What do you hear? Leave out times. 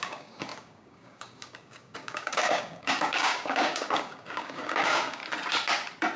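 Cardboard box and plastic sleeve of a makeup powder brush being pulled, crinkled and torn open by hand, in irregular spurts of crackling and rustling with short pauses.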